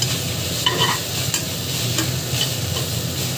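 Sliced onions frying and sizzling steadily in hot oil in an aluminium pot, while a slotted metal spatula stirs them, scraping against the pot in short strokes every half second or so.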